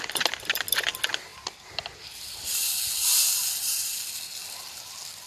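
Garden pressure sprayer's nozzle hissing as liquid is sprayed onto tree leaves. The hiss swells about two and a half seconds in and then fades away. Light clicks and rustling come before it.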